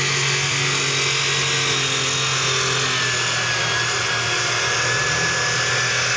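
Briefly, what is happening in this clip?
Mercedes-Benz Unimog trial truck's engine working under load as it climbs a steep grassy slope.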